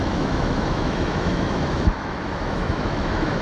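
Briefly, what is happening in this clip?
Steady rushing jet engine noise of an airliner.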